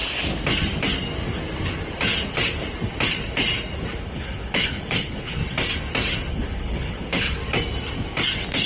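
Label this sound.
freight train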